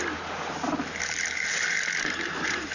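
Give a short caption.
Fishing reel being cranked to retrieve line, a faint steady whirring in two spells.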